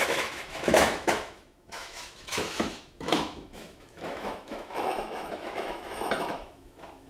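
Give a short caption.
Small boxes of screws rattling and hard plastic screw cases clacking as they are handled and set into a plastic storage bin, in a string of irregular clatters.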